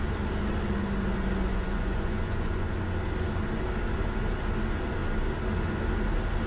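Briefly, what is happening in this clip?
A double-decker bus's engine running and its road noise, heard from inside on the upper deck, with a faint steady high whine for most of the stretch.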